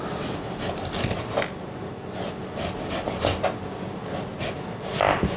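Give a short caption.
Chef's knife slicing a carrot into thin slices on a plastic chopping board: a series of irregular knife strokes tapping the board.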